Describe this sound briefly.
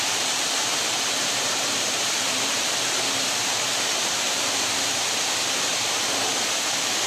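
Steady rushing, churning water on an Intamin river rapids ride, with white water foaming at the base of the lift's big spiral water screws. A faint steady hum runs underneath.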